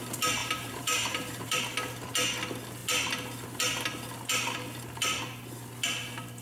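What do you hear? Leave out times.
Carriage of a Monarch engine lathe cranked by hand along the bed with the taper attachment engaged.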